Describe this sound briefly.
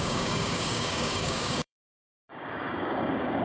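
Jet aircraft engines running steadily, a loud whoosh with a thin high whine on top.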